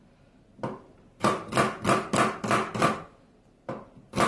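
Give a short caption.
Kitchen knife slicing an onion on a plastic cutting board, each cut a sharp knock on the board.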